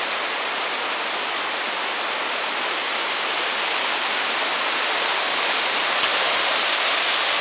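Mountain stream cascading down bare rock slabs: a steady rushing hiss that grows a little louder about three and a half seconds in and cuts off suddenly near the end.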